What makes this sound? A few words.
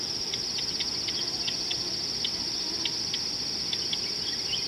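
insects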